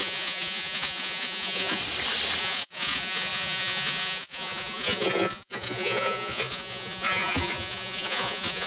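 Masala-coated crab pieces sizzling as they fry in oil in a kadai, stirred with a metal spatula that clatters and scrapes against the pan now and then. The sizzle breaks off abruptly a few times.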